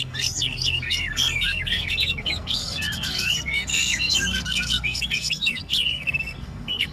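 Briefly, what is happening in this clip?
Several orange-headed thrushes singing at once: a loud, unbroken tangle of quick whistled and chattering phrases.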